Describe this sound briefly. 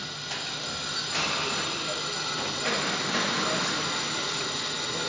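Steady hiss and hum of a large indoor arena, with distant voices of people in the stands.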